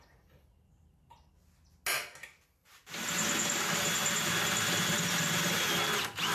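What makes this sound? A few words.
cordless drill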